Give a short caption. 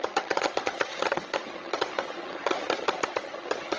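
Aerial fireworks crackling: a dense, uneven run of sharp pops from crackling stars.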